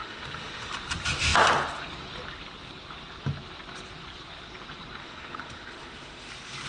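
A chef's knife slicing through a crisp apple, one loud crunching cut about a second in, then a short low knock on the plastic cutting board about three seconds in. Near the end the blade starts crunching into an apple half.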